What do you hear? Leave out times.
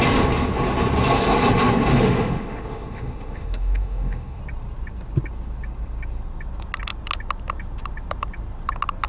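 A car engine rumbles low.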